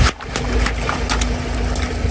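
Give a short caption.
Car tyre rolling over water gel beads and balloons on wet asphalt: scattered pops and clicks over a low engine rumble.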